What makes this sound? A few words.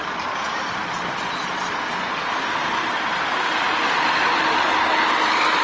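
road traffic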